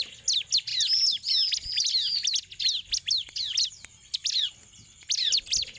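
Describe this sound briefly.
Bar-winged prinia (ciblek) singing hard and almost without a break.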